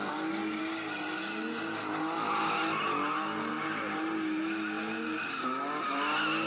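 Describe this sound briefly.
A car drifting in tight circles, its tyres screeching and its engine held at high revs.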